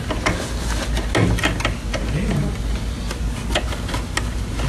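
Small, irregular metal clicks and taps as a finger guard is worked onto the presser-foot area of a low-shank home sewing machine. One sharper click comes about one and a half seconds in, over a faint low hum.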